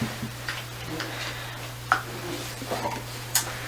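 Scattered light clicks and faint rustles from handling a small jewelry gift box and ring, irregular and about one every half second to second, over a steady low electrical hum.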